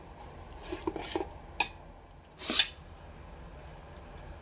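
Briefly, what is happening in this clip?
Metal fork clinking and scraping against a dinner plate while eating.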